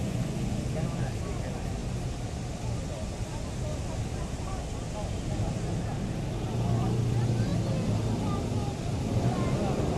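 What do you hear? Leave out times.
Busy city street ambience: a crowd of passers-by talking and walking, over a steady rumble of traffic.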